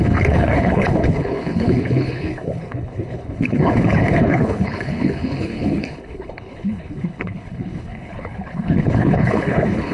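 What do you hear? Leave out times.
Scuba diver breathing through a regulator underwater.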